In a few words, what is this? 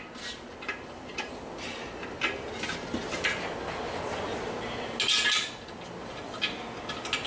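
grill lid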